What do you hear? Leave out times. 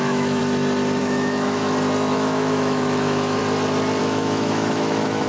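Yamaha Rhino 660 side-by-side's single-cylinder engine running steadily under way, its drone holding a nearly even pitch.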